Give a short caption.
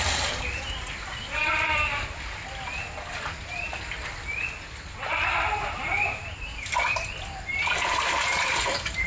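Water from an outdoor tap running into a plastic bowl while food is rinsed by hand.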